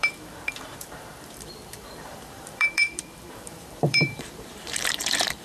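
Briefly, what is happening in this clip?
Scattered clinks and knocks of small ceramic bowls, a metal bowl and a wooden spoon against an enamel basin and a wooden table, some with a short ring, as salt and other ingredients are added to flour by hand.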